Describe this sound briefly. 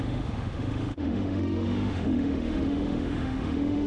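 A Husqvarna FE 501's single-cylinder four-stroke engine running under way on a dirt trail. Its pitch rises and falls with the throttle, with a few marked changes.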